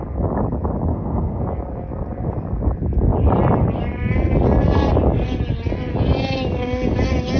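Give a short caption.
Snowmobile engines revving hard at a high, steady pitch as sleds plough through deep powder.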